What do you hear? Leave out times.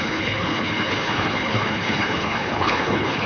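Empty grain hopper wagons rolling past on the rails: a steady rolling rumble of steel wheels on track, with steady high-pitched ringing tones over it.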